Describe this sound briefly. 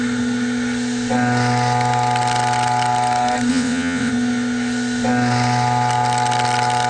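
Sandvik CoroMill Plura HFSM solid carbide end mill side milling a metal block on a CNC machining centre along a WaveForm toolpath.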